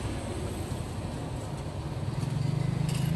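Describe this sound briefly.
Steady rumble of street traffic engines mixed with hot oil sizzling in a large deep fryer of battered bananas.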